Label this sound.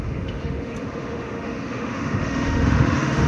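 cable reel motor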